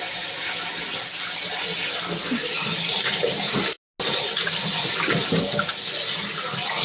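Kitchen tap running steadily into a bowl in a stainless-steel sink while dried fish is rinsed and rubbed by hand, with a few light knocks. The sound drops out completely for a moment about four seconds in.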